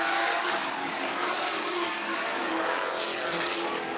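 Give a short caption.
A pack of sportsman stock cars racing on an oval track. Several engines are heard at once, their notes rising and falling as the cars lap and accelerate.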